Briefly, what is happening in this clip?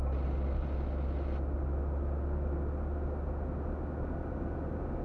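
Inside a moving car: the steady low drone of engine and tyres on the road, with a few brief knocks.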